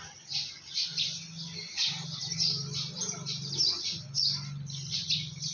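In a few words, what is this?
birds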